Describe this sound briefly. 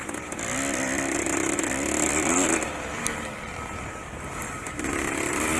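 Dirt bike engine heard from on board, revving up and easing off again and again under hard throttle, its pitch rising and falling with each burst.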